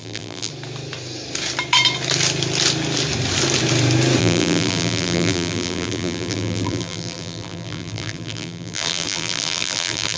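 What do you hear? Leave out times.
Clear plastic sack crinkling and rustling, with scattered small clicks and knocks of plastic pots being handled.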